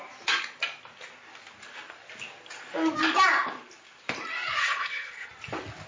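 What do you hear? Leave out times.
A few light clinks of a spoon against a dish during a meal.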